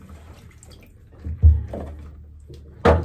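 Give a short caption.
Wet scrubbing and handling of a plastic humidifier base, a thin brush rasping in its water channels.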